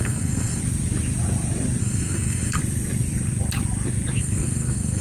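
Pomelo being chewed and its segments pulled apart by hand: a few faint, short crackles and clicks, the clearest about two and a half and three and a half seconds in, over a steady faint hum and a thin high-pitched whine.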